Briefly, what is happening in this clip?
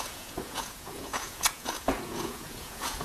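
Close chewing and crunching of crispy bánh xèo and raw vegetables, with irregular sharp crunches throughout.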